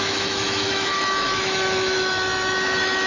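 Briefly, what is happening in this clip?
Table-mounted router running at full speed, its bearing-guided bit trimming a rounded corner on a wooden workpiece guided by a corner-radius template: a steady motor whine under the rushing noise of the cut.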